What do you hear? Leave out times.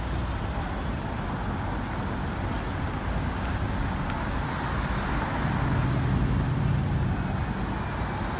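City road traffic.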